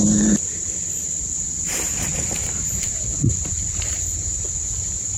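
Crickets chirring steadily in the woods at dusk, with faint rustling steps through leaves and one short, dull low thump about three seconds in.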